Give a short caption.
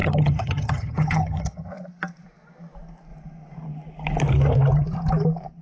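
River water sloshing, splashing and gurgling against an action camera held at the surface as it dips in and out of the water, in irregular bursts over a steady low rumble. Muffled when it goes under.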